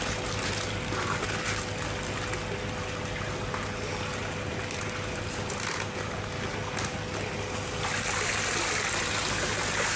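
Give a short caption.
Water bubbling and sloshing in a plastic tub from an aerator airstone, with a steady low hum underneath.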